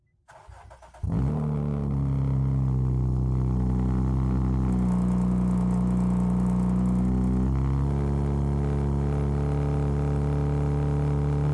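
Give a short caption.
Infiniti G37 coupe's 3.7-litre V6, breathing through a 3-inch single-exit exhaust with an aftermarket Y-pipe, on a cold start.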